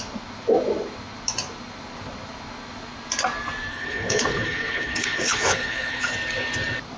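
Computer mouse buttons clicking a handful of times, several clicks in quick pairs, as the setup wizard is clicked through to Finish. A faint steady high tone runs through the second half and stops about a second before the end.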